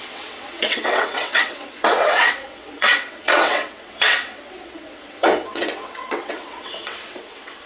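Steel spoon scraping and knocking inside an aluminium kadai, tipping the tempering (oggarane) into a steel pot of saaru: a quick run of harsh scrapes and clanks from about half a second in, then lighter clinks as the spoon stirs in the pot.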